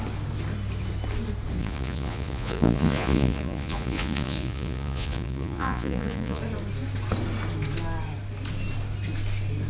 An old man who can write asks for help.
Saint-Gilles, Belgium, 14 December 2011